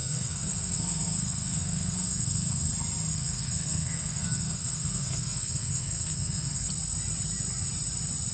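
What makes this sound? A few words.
insects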